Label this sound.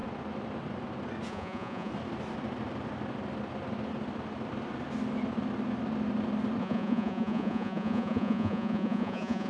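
truck engine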